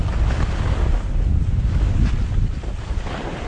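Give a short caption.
Wind buffeting a camera microphone while skiing downhill: a steady low rumble. Several short scrapes of ski edges on snow cut through it as the skier turns.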